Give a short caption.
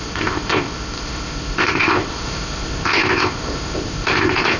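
Ratcheting T-handle tap wrench clicking in short irregular runs as an 8 mm tap is turned into an aluminium plate to cut threads.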